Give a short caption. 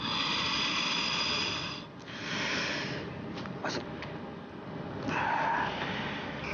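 A person breathing heavily in a series of long, hissing breaths.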